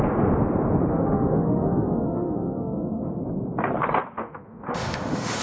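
A single shotgun shot, very loud and sudden, followed by a long rolling echo that fades and grows duller over about five seconds. A few short clatters come about three and a half seconds in, then loud rustling near the end.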